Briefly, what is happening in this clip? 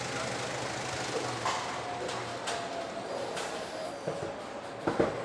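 Car assembly-hall ambience: a steady machinery hum with scattered clanks and knocks of tools and parts.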